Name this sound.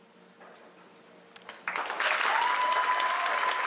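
audience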